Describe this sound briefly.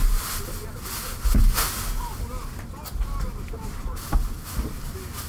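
Stacks of trading cards being handled and set down on a table: soft rustling of card stock.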